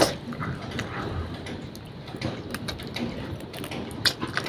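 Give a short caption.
A child eating chicken instant ramen noodles.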